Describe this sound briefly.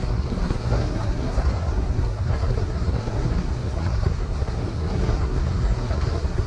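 Bass boat's outboard motor running steadily while under way, a loud even drone with a heavy low rumble of wind and water underneath.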